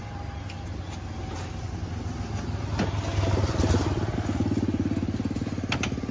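A motor vehicle engine running close by with a steady pulsing hum, growing louder to a peak about three and a half seconds in and easing slightly after. A couple of sharp plastic clacks as cooler lids and boxes are handled.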